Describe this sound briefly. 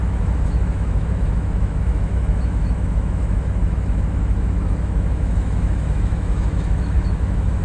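Class 56 diesel-electric locomotive's engine idling with a steady low hum.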